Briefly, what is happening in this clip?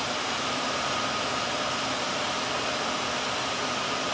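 Dell PowerEdge M1000E blade chassis cooling fans running loudly with a steady rushing noise and a faint whine.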